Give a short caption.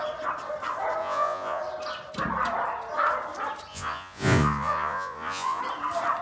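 A dog whining almost without pause in a high, wavering voice, with a few short, deeper woofs in between.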